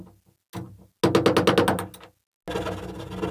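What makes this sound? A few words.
rotary tool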